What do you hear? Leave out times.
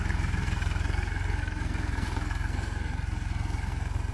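Powertrac Euro 50 tractor's three-cylinder diesel engine running steadily under load while pulling a cultivator through soil.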